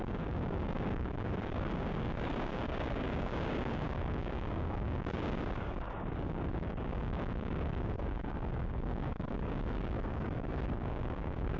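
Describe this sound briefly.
Heavy wind buffeting the microphone, as from riding a bicycle: a loud, steady low rumble and rush that barely lets up.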